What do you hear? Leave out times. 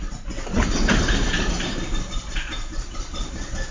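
Swapped-in Ford 3.0 L V6 from a 2006 Fusion idling roughly and unevenly at around 1000 rpm on one of its first starts, not running well. The owner puts the rough running down to old, bad gas and to the engine computer still relearning after the swap.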